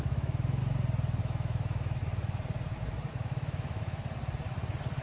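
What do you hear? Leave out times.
A motorcycle engine running steadily under way.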